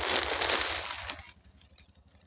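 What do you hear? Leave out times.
Crinkling rustle of shiny folded saree fabric being handled.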